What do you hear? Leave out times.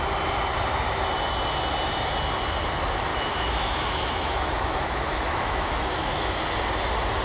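Airbus A330-200F freighter's two Rolls-Royce Trent 772B turbofans running at taxi power.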